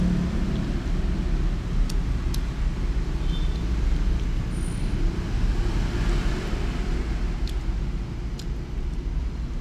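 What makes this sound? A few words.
traffic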